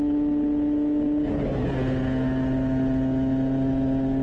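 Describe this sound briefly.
Small 50cc two-stroke single-cylinder Honda motorcycle engine running at high, steady revs.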